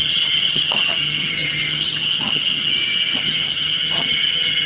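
Insects droning steadily at one high pitch, with soft footsteps on the path about once a second.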